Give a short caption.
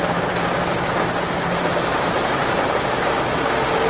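Heavy rain heard from inside a moving car: a steady hiss of rain on the car and tyres running through standing water on the road. A low engine hum sits under it and comes and goes.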